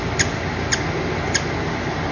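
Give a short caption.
Hummingbird giving faint, high, sharp chip calls, singly and in quick clusters of two or three.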